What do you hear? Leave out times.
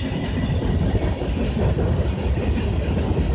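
Freight train cars rolling past close by: a continuous loud rumble with steel wheels clacking over the rail joints.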